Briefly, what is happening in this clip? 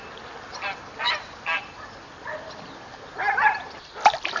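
Geese honking.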